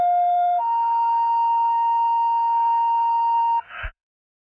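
Fire dispatch two-tone page over a radio: a short burst of radio static, a steady lower tone for about a second, then a higher steady tone held for about three seconds, ending in another burst of static.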